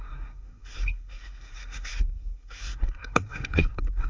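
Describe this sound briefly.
Handling noise on a gun-mounted GoPro in its housing: rubbing, scraping and knocking as the gun is shifted about, over a steady low rumble.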